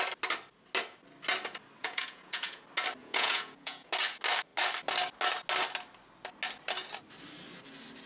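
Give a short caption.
Small steel planetary gears, pins and rings from a cordless drill's gearbox clattering into a stainless steel tray.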